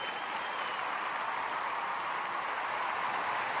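Crowd applause that swells in, holds steady and cuts off abruptly, with a brief whistle in the first second.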